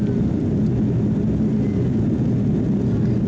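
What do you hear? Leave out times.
Airbus A330-300 cabin noise in flight: a steady, even roar of the jet engines and airflow heard from inside the passenger cabin by the wing.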